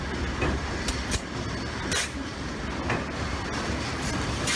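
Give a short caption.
Sawmill log-handling machinery running: chain conveyors and log decks moving logs, a loud, continuous industrial noise that shifts in character a few times.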